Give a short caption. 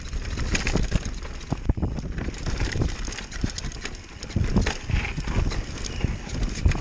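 Downhill mountain bike going fast over a rough dirt trail: a continuous clatter of knocks and rattles from the tyres, chain and suspension hitting roots and rocks.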